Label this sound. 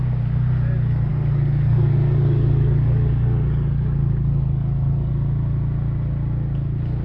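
engine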